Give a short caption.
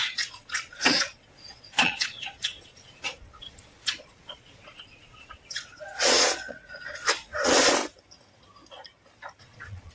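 Close-miked slurping and chewing of instant noodles.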